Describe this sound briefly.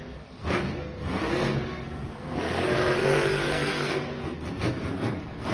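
Monster truck's supercharged V8 engine revving hard, its pitch climbing and falling again and again as the driver works the throttle through turns and a wheelie.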